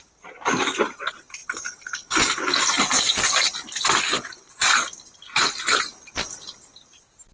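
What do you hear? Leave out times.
Tempeh frying in hot oil in a small pan, sizzling and spattering in irregular bursts as the pieces are turned with a bamboo stick.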